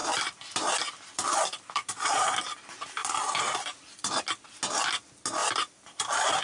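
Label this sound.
stirring pot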